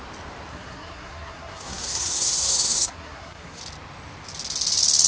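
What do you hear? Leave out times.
Short-horned grasshopper stridulating, rubbing its hind legs against its forewings.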